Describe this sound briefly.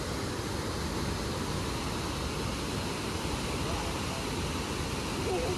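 River floodwater pouring through the openings of a weir-cum-causeway and churning in the white water below: a steady, loud rush of water.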